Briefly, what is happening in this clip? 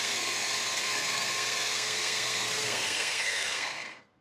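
A ceramic knife cutting a lime on a wooden chopping board.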